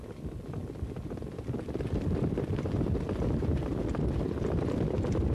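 Hoofbeats of a field of standardbred pacers coming up to the start, a dense patter of hooves over a low rumble that grows steadily louder, with wind on the microphone.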